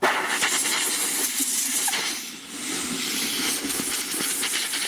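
Compressed-air blow gun blasting air into the threaded centre hole of a new oil filter: a loud, steady hiss that starts just after a short click and eases briefly about two and a half seconds in. The blast clears fine metal swarf left in the threads by the thread-cutting process.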